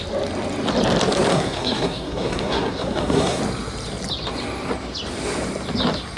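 Water pouring from a plastic watering can onto potting soil in plant pots, a soft splashing that stops about four seconds in. Birds chirp briefly and repeatedly throughout.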